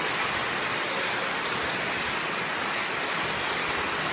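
Steady heavy rain, an even hiss with no breaks, with a few faint light ticks about two seconds in.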